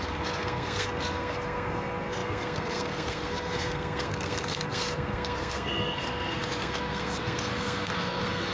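Steady background hiss with a faint constant tone, and scattered soft rustles and small clicks from hands handling a gathered satin ribbon and thread.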